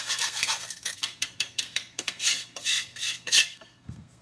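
Metal spoon scraping flour and matcha powder through a stainless-steel mesh sieve over a metal bowl, in quick, repeated raspy strokes. The strokes stop about three and a half seconds in.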